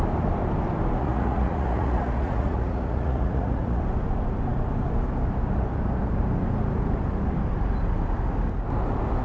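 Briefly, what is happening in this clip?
Steady wind and road rush on the microphone of a moving Honda Click scooter, with its engine running underneath. Heaviest in the low end and unbroken.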